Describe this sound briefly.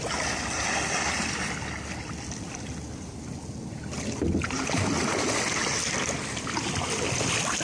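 Water sloshing against the side of a boat on open sea.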